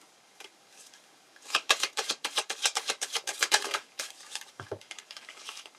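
Tarot cards being handled in the hands: a quick run of crisp clicks, about nine a second, lasting a couple of seconds. Then come scattered lighter taps and one dull thump as cards go down on the cloth-covered table.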